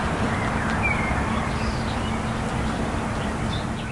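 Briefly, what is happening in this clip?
Lakeside outdoor ambience.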